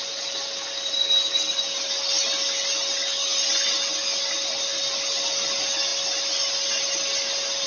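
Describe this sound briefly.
Axminster Trade AT406SS scroll saw running, its spiral blade cutting through a thin wooden panel with a steady high hiss over a steady hum. The small craft extractor draws air at the table.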